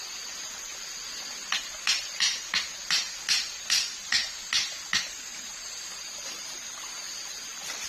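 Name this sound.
machete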